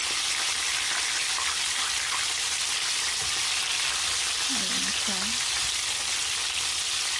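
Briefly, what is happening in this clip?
Coated chicken pieces deep-frying in hot oil in a pan: a steady sizzle throughout.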